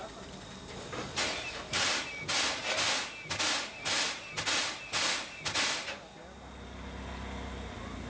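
C56 steam locomotive giving about nine sharp steam exhaust beats in an even rhythm, roughly two a second, that stop about six seconds in. A steady low rumble follows near the end.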